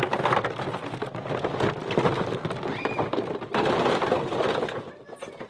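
Dense rustling and crackling of hunting gear being handled: bags and bundles of dry grass brushed and shifted about, dying down near the end.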